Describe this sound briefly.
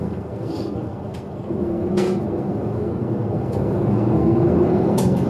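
City bus driving, heard from inside the cabin.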